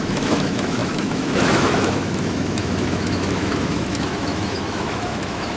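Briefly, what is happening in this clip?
Cabin noise inside a Boeing 777-300ER on final approach: a steady rush of air and engines.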